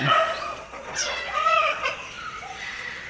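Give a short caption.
Pair of green-winged macaws calling.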